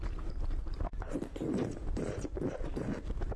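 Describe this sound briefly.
Close-up eating sounds: chewing with many sharp clicks and cracks, going on throughout.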